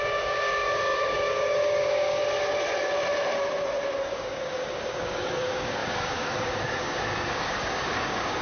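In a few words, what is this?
freight train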